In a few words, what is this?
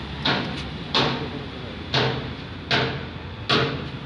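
hammer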